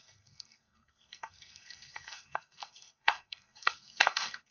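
Tech Deck fingerboard blister pack being pulled open by hand: plastic crinkling and card tearing, with several sharp cracks near the end.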